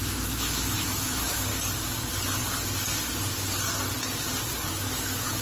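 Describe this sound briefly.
A spatula stirring and scraping a thick mixture sizzling in a black iron kadai: a steady frying sizzle with a few short scrapes of the spatula on the pan, over a steady low hum.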